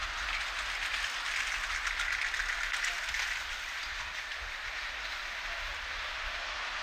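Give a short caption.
Street ambience in a narrow town street.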